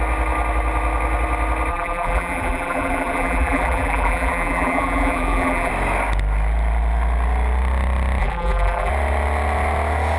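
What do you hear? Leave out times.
Pro stock pulling tractor's turbocharged diesel engine running flat out under load as it pulls the sled, heard from on board close to the exhaust stack.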